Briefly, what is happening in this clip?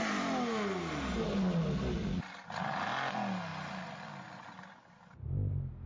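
Race car engine sounds.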